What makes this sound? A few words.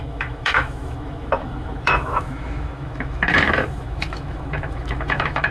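sink tap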